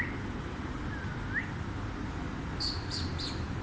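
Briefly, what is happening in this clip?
Alexandrine parakeets calling.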